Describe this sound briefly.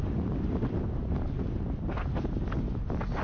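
Strong wind buffeting the microphone of a camera on a moving e-bike: a loud, steady, rumbling wind roar.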